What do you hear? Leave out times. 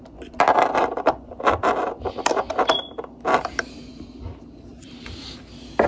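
Cables and plugs being handled and fitted into sockets: scattered clicks and knocks.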